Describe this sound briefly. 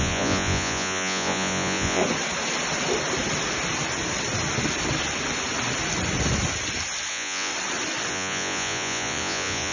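Heavy rain pouring down steadily in a violent summer thunderstorm, with a few sharp taps scattered through.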